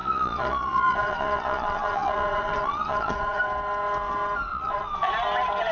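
Police car siren wailing, its pitch rising and falling slowly over a few seconds, with steady tones alongside; a faster wavering tone joins about four and a half seconds in.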